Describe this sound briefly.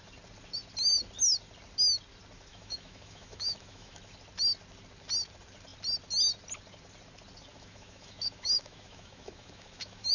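Red canary chick cheeping: short, high chirps in quick runs of several, repeated with brief pauses between runs.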